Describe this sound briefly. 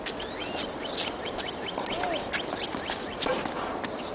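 Tennis balls struck by rackets in a rally.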